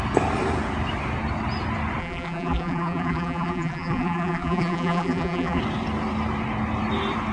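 Steady low background rumble with a faint steady hum that grows a little stronger about halfway through.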